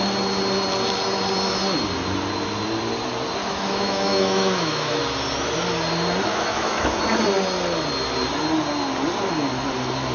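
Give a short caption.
Upright vacuum cleaner running over a rug and sucking up shredded tissue paper.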